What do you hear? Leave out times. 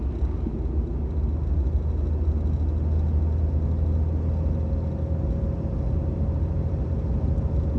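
A Mitsubishi Debonair driving, heard from inside the car: a steady low engine and road rumble.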